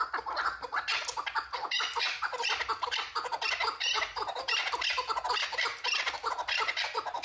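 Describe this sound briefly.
Chukar partridges calling.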